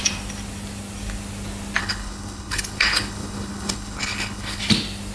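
Small metal parts of a Brose e-bike motor's crankshaft assembly clicking and tapping as they are handled and fitted together by hand: a handful of light, sharp clicks, the loudest a little past two and a half seconds in, over a steady low hum.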